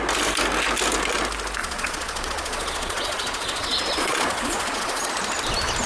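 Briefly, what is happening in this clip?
Steady rush of flowing river water.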